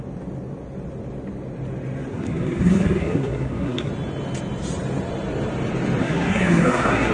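Engine hum and road noise heard from inside a moving car, steady and low, with oncoming traffic swelling louder as it passes, once about three seconds in and again near the end.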